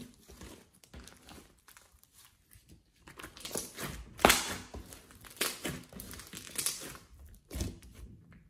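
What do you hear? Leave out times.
Hands squeezing, folding and poking a large glossy slime, giving irregular wet squelches and clusters of crackling pops as trapped air is pressed out.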